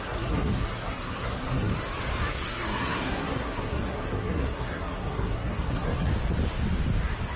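Sea surf washing onto the shore in a steady rush, with wind buffeting the microphone in irregular low gusts.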